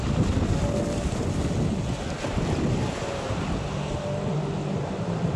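Rough sea surf breaking and washing in steadily, with strong wind buffeting the microphone.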